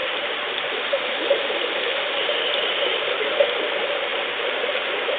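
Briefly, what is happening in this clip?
Water in a fish tank heard through a submerged camera: a steady muffled wash with a faint hum, swelling briefly several times.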